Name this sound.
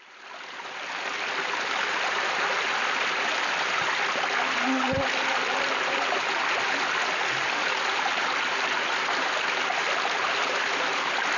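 stream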